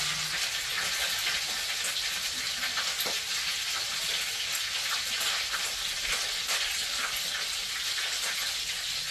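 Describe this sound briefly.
Food sizzling in a wok over a wood fire: a steady hiss, with light scraping and a few sharp clicks.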